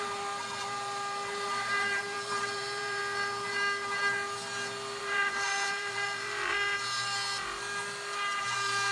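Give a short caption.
Hobby CNC router cutting wood: the spindle's steady high whine with a stack of overtones over the bit chewing through the stock, swelling and easing slightly as the cutting load changes.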